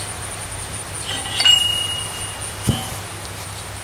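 Metal clink of pipe wrenches on galvanized steel pipe, ringing briefly with a single high tone, followed about a second later by a sharp knock.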